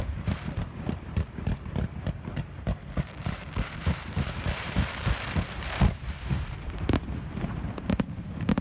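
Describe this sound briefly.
Aerial fireworks shells bursting in a continuous barrage of deep booms and crackling.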